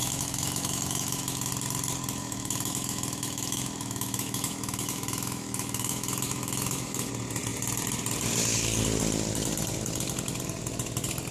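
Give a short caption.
Gasoline chainsaw running while cutting up a felled tree.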